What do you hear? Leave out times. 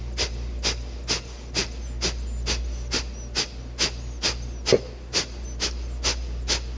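Kapalabhati breathing.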